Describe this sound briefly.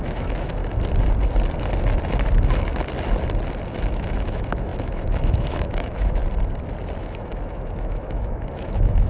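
Wind in a snowstorm gusting through the forest and buffeting the microphone.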